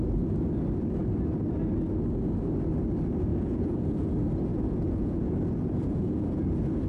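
Steady, loud rumbling roar inside the cabin of an Airbus A320 with IAE V2500 engines during its landing rollout, ground spoilers up: engine noise and the rumble of the landing gear rolling on the runway.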